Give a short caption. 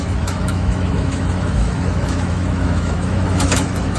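Engine of a small open off-road vehicle running steadily as it drives over a rough dirt track, heard from inside, with scattered knocks and rattles over the bumps.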